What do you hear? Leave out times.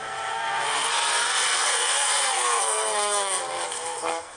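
Peugeot 106 competition car's engine running hard at high revs as the car approaches, passes close by and pulls away.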